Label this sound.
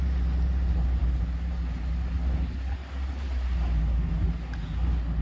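car engine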